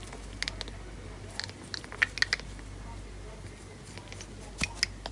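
Green-cheeked conure making quiet beak clicks and nibbling sounds, in three short clusters of sharp little ticks.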